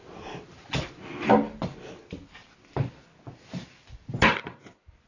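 Scattered knocks and bumps on wood in a small room, with one sharp loud knock about four seconds in.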